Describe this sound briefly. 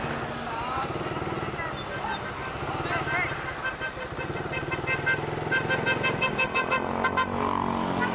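Suzuki motorcycle engine running at low speed among other motorcycles.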